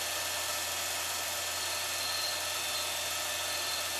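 Steady low electrical hum with a faint high machine whine and hiss, unchanging throughout.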